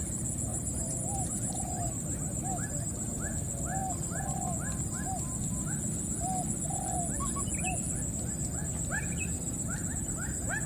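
Baby macaques calling in a run of short squeaky cries, several a second. From about half a second in, the cries turn lower and sparser, and the quicker, higher series comes back near the end, over a steady low background rush.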